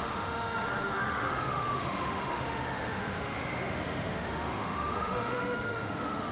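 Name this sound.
siren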